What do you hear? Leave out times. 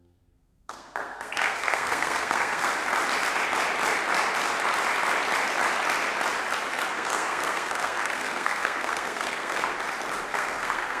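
Audience applause in a hall.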